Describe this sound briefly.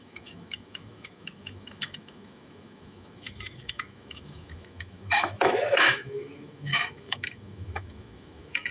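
Handling noise from a Plarail toy train being reassembled by hand: irregular small clicks, taps and scrapes of its plastic body shell and chassis, with a few louder bursts of rustling and knocking.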